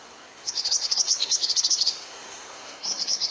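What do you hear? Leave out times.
Bird-lure recording of minivet calls.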